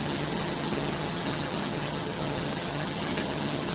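Steady rumble of a sightseeing boat under way: engine noise mixed with the rush of wind and water, with a thin high whine running through it.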